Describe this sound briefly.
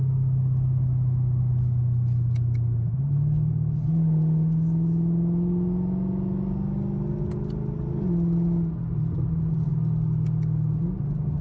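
Straight-piped 6.2-litre V8 exhaust of a sixth-generation Camaro SS cruising, with a loud, steady note.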